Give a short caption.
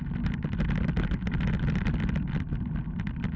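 Bicycle ridden along a bumpy woodland dirt trail, heard through a camera mounted on the bike.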